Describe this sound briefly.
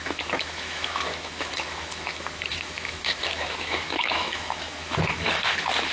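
A person chewing food close to the microphone: soft, scattered smacking and crunching clicks.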